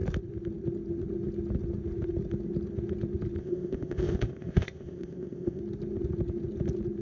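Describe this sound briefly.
Motorized wheelchair running fast along a road: a steady drive-motor whine over rumble from the wheels and wind on the microphone.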